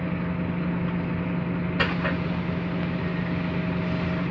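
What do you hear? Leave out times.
Scania K270UB city bus's 9-litre five-cylinder DC9 diesel engine heard from on board.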